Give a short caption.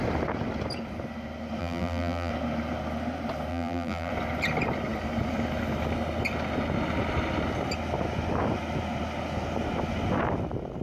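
Kubota KX121-3 mini excavator's diesel engine running steadily while the machine swings and works its boom and bucket.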